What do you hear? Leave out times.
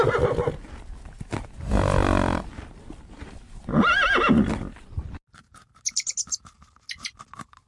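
A horse whinnying.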